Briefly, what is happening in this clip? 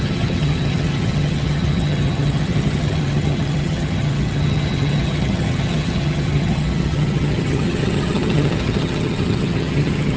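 Helicopter in cruise flight heard from inside the cabin: the engine and rotor make a loud, steady, unchanging noise.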